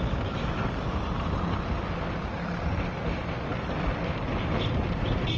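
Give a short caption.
Road traffic noise on a busy town street, heard while moving.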